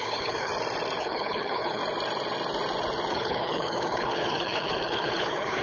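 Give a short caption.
Sound-fitted model Class 37 diesel locomotive running past, its engine and running sound growing louder.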